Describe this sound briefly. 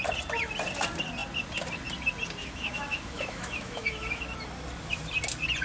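A flock of young chickens peeping and clucking continuously in short high calls while they feed, with scattered sharp taps of beaks pecking at the feed.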